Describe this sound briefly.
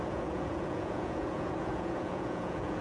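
Steady hum of a stationary 413 series electric train's onboard equipment running at the platform, with a constant whine over a hiss and no change throughout.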